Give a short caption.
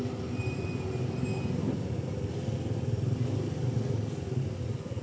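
Heavy truck engine running with a steady low rumble as the truck moves slowly.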